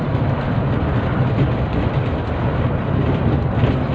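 Steady engine and road noise inside the cab of a moving bus, a low drone with no breaks.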